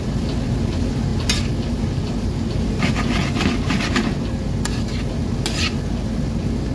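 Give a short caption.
Prawns, onion and garlic sizzling in butter in a nonstick frying pan over high heat. A fork stirs them throughout, clicking and scraping against the pan at irregular moments.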